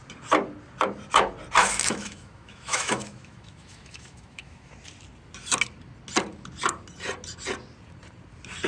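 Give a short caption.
Razor blade scraping paint off a car's body panel in quick, irregular strokes, the old base coat lifting and peeling away easily under the blade.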